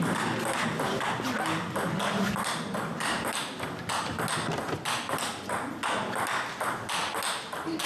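Table tennis warm-up rally: the ball clicking off the rackets and bouncing on the table in a quick, even rhythm, several clicks a second.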